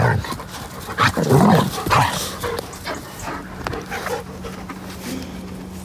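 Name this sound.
dog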